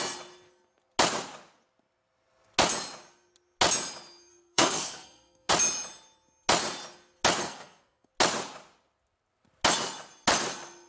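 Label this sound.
pistol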